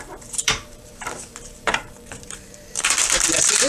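A deck of oracle cards being shuffled by hand: a couple of separate card snaps about one and two seconds in, then a rapid run of flicking card edges near the end.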